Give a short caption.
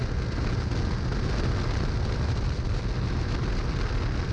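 Polaris RZR race side-by-side's engine under hard throttle, heard from on board.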